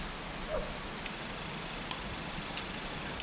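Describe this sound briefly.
Steady high-pitched insect chorus.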